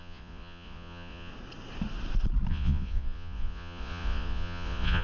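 Breaking surf and whitewater rushing around the microphone, with wind on the microphone. From about one and a half seconds in come loud, irregular thuds and splashes of water close to the microphone.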